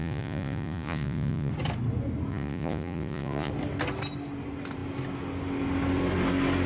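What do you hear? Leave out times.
Ignition key clicking as it is switched on and off, while the scooter's idle air control valve hums from its stepper motor driving the plunger in and out.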